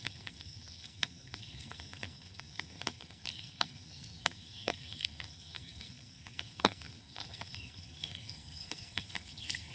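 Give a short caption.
Wet village outdoor ambience: scattered sharp taps and clicks at irregular intervals over a low hiss, with short high chirps and a steady high-pitched buzz.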